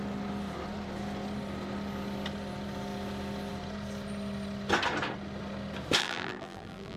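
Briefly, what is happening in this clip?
Skid steer engine running steadily.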